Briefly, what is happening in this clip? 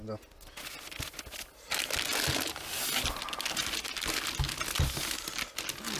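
Plastic bag wrapping crinkling and rustling as a wrapped oscilloscope is handled in its foam packing.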